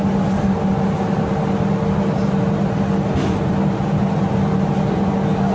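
Steady machine hum with a low drone and a higher whine that holds at one pitch, and a single faint click about three and a half seconds in.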